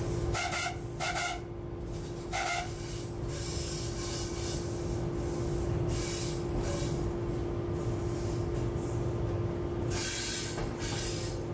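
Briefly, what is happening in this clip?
Cab of a Siemens EuroSprinter class 120 electric locomotive hauling a freight train.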